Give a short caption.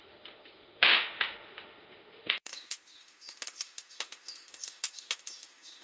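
Wood campfire crackling and popping as it throws sparks.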